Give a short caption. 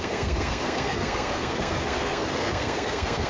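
Miin Falls, a waterfall about 50 m high, pouring into the pool at its foot: a steady, dense rush of falling water, with a few brief low bumps on the microphone.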